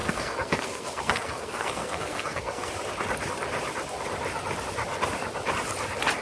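Dogs panting as they walk on the leash, faint, with light irregular ticks throughout.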